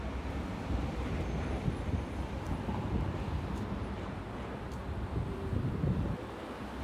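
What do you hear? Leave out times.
City street traffic: cars and other motor vehicles passing close by, a steady noise of engines and tyres that swells and fades as each goes by.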